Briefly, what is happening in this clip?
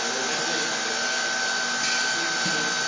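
Steady air hiss and hum of a pneumatic robotic work cell, with a constant high tone running through it and a few sharp clicks.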